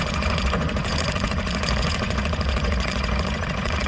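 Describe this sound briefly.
Harley-Davidson Road Glide's V-twin engine running under way with wind and road noise.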